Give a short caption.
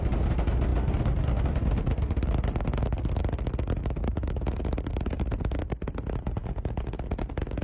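SpaceX rocket engines heard from the ground during ascent: a loud, continuous low rumble full of rapid crackling and popping.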